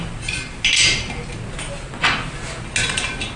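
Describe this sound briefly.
An electric motor on its metal frame being handled and set down on a wooden board.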